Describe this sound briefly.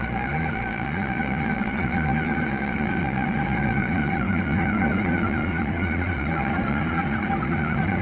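Small DC gear motors of a homemade RC buggy running as it drives, making a steady whine whose pitch wavers slightly.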